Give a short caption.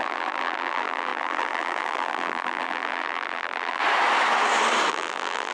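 Road traffic noise.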